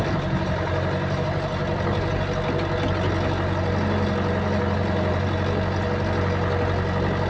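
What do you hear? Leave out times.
Hydraulic excavator's diesel engine running steadily under work, heard from inside the operator's cab: a low drone with a steady higher tone above it.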